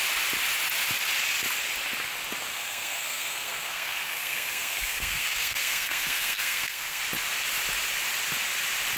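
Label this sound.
footsteps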